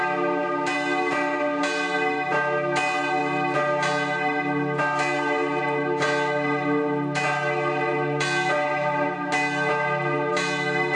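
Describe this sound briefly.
Full peal of church bells: all the bells in the tower ringing together (a plenum), their strikes overlapping without a break into one continuous clangour, heard from outside the church.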